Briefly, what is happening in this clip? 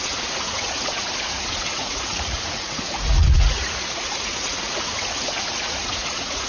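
A forest stream running over rocks: a steady rush of flowing water.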